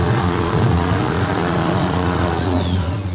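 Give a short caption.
Loud drag-racing engines revving hard during burnouts at the line.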